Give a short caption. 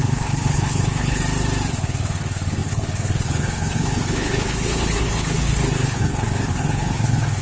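Motorcycle engine running as the bike rides along at low speed.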